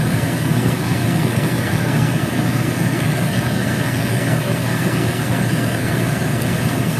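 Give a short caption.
Pan of sautéed tomatoes and egg sizzling steadily on an electric stove over a steady low hum.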